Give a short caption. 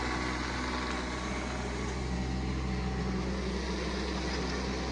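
JCB 16C-1 mini digger's Perkins diesel engine running steadily.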